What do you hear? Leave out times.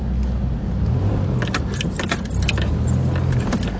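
Engine and road noise inside a 3rd-generation Toyota 4Runner's cabin as it drives down a sandy beach track.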